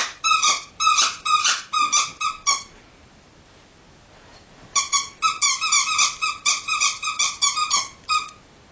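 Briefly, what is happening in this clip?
A squeaky dog toy squeaked over and over as a Norwegian Lundehund chews it.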